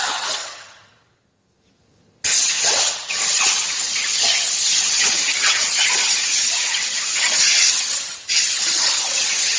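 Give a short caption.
Compressed air hissing from an air nozzle in long, loud blasts.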